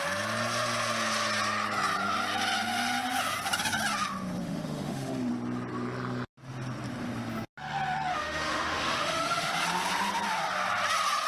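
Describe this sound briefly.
Nissan Silvia drift cars sliding through a corner: tyres squealing in a wavering pitch while the engines rev up and down.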